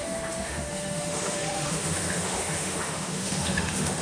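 Water running from a hose into a bunch of water balloons as they fill, spilling over and splashing into the basin below; a steady rush of water.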